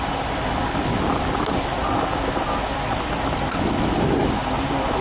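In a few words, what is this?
click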